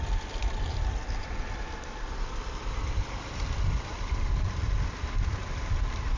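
Low, gusting rumble of a moving vehicle and wind on the microphone, rising and falling in level, with a faint steady tone held over it.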